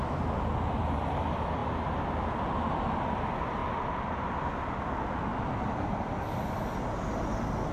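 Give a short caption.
Steady road and traffic noise heard while riding an electric scooter along a city road.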